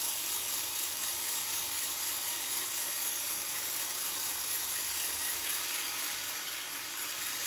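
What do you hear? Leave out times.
Homemade bandsaw sawmill running steadily, its blade cutting through a teak log.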